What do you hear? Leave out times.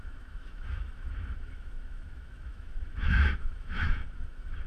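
Wind rumbling on the microphone, with a faint steady whine.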